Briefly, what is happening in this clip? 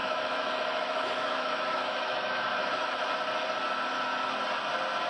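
Hydraulic pump of a radio-controlled Liebherr 956 model excavator whining steadily while the boom and grapple move.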